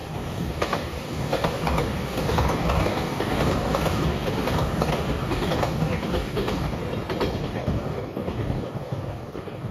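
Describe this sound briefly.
JR Shikoku 8000 series electric limited express train passing. Its wheels click over the rail joints as it runs by.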